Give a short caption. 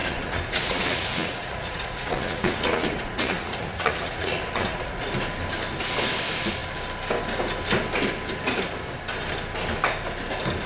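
Automatic insulin syringe assembly machine running: a steady clatter of small metal clicks and knocks from its grippers and slides.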